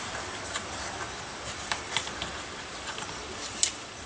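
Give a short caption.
Scattered light clicks and taps of small plastic and metal parts as the throttle trigger, spring and linkage are worked into a Stihl 026 chainsaw's rear handle by hand.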